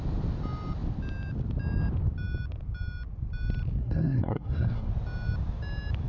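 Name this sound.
variometer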